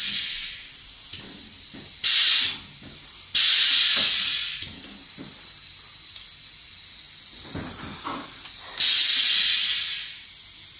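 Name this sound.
compressed air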